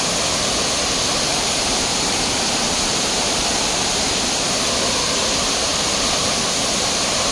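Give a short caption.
Waterfall cascading down a rock face into a pool: a steady, unbroken rush of falling water.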